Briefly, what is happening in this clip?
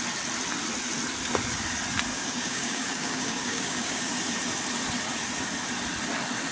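Steady running hum of machinery, like an engine idling, under an even hiss, with a few faint clicks.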